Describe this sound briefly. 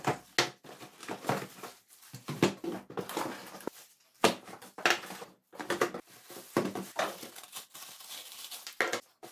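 Clear plastic packaging bags crinkling and rustling as vacuum cleaner parts are unpacked by hand, with irregular light knocks as parts are set down on a table.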